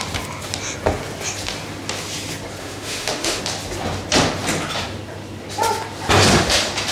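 Indoor door being opened and shut: a few light knocks, then a louder thud about six seconds in.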